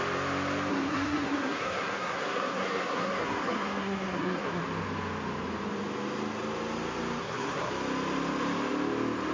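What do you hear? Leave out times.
Toyota Tundra 4.6L V8 running under load on a chassis dynamometer, its engine speed rising and falling in slow sweeps. The first part is the truck with its stock intake.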